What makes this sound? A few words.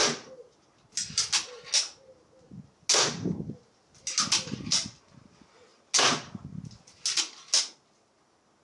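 crossbow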